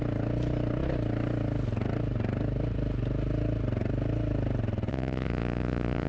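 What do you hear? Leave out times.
Honda CRF300 Rally's single-cylinder four-stroke engine chugging at idle.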